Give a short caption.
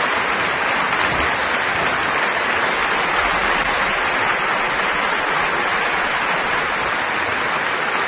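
Sustained applause from a large roomful of delegates: dense, unbroken clapping that starts suddenly and holds steady throughout.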